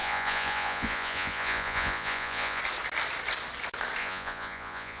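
Church congregation applauding, with a short call from one voice in the first second; the clapping dies down near the end.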